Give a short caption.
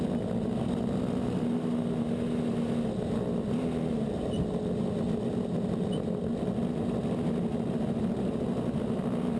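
Aixro XR50 single-rotor Wankel kart engine running hard at close range, its pitch dropping and climbing again several times as the revs fall and rise through the corners.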